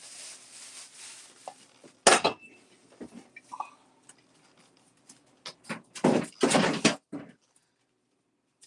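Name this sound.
pots and pans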